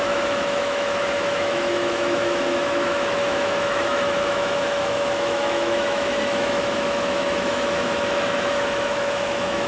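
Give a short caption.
Steady mechanical whirring noise with a constant mid-pitched whine, like a running fan or blower.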